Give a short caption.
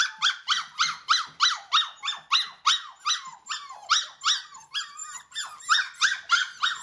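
Several Shetland Sheepdog puppies yapping and whining together.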